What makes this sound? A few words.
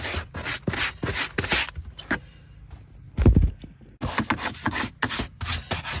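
scrub brush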